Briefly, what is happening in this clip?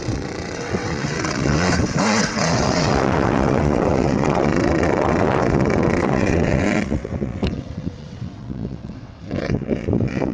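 Suzuki RM125 two-stroke dirt bike engine revving up and down repeatedly as it is ridden.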